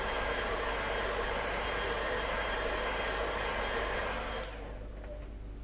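Handheld hairdryer blowing steadily, a loud rush of air with a faint whine, switched off about four and a half seconds in.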